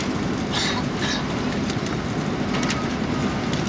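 Steady cabin drone of an Airbus A330-200 climbing out after takeoff, heard from a window seat over the wing: engine and airflow noise with a low steady hum. A few faint higher clicks come about a second in.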